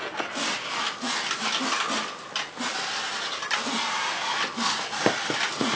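Rustling and rubbing of a remote-controlled inflatable flying shark's shiny balloon skin close to the microphone, a scratchy noise broken by irregular small clicks.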